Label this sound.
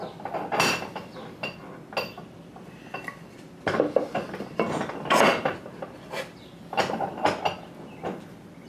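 hand plane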